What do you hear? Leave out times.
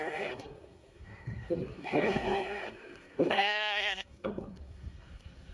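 Zwartbles sheep bleating repeatedly, several voices overlapping, each call quavering in pitch, as the flock crowds round a feed trough expecting to be fed.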